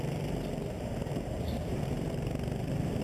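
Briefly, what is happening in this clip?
Go-kart engine running hard, heard from on board the kart, its pitch climbing several times as it accelerates out of the corners.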